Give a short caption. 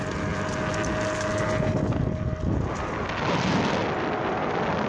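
Fiik Big Daddy electric skateboard riding along a paved path: wind buffets the microphone over the rolling of the wheels.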